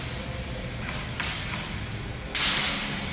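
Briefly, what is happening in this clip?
Scattered sharp cracks and taps of airsoft fire and BBs striking, irregularly spaced.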